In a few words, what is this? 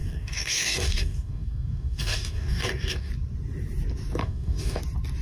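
food packaging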